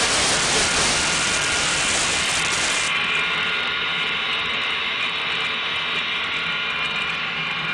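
Homemade double-walled stove firing hard: a loud, steady roar of flame and forced air, with a few faint steady whining tones in it. The upper hiss thins sharply about three seconds in.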